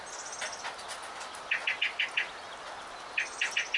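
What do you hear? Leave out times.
Steady hiss of rain with a songbird singing over it.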